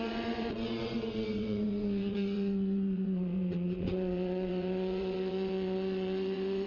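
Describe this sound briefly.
Race car engine heard from inside the cockpit, running at high revs lap after lap: the pitch climbs slowly.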